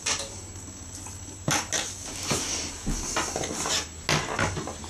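Scattered light clicks and clatter of hands handling laptop RAM modules, with sharper clicks about one and a half seconds in and again near the end.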